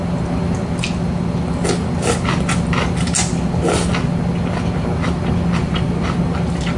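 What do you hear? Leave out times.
A person eating cold kimchi noodles: chewing and slurping noodles, with scattered short clicks and a few louder slurps.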